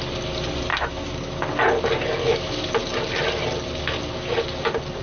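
Butter sizzling as it melts in a hot nonstick frying pan, with a utensil scraping and tapping against the pan as it spreads the pieces, giving a few sharp clicks over the steady sizzle.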